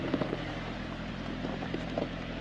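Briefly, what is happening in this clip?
A four-wheel drive's engine pulling under load as it sets off up a steep track.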